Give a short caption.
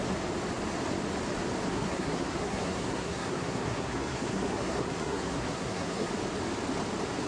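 Swift, murky river rushing over rocks and a small cascade: a loud, steady rush of water that does not change.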